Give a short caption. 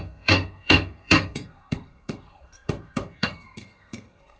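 Hand hammer striking red-hot iron on an anvil.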